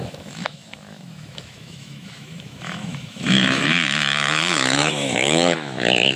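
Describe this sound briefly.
Dirt bike engine revving loudly close by, its pitch rising and falling with the throttle.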